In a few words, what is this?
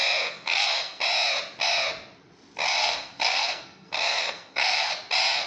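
parrot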